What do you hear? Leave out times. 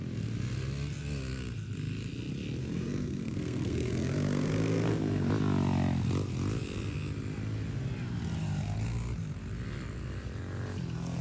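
Several pit bikes and small dirt bikes racing past, their engines revving up and down, with many engine notes rising and falling over one another.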